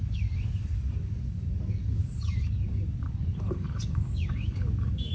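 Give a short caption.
Outdoor rural ambience: scattered bird chirps over a steady low rumble.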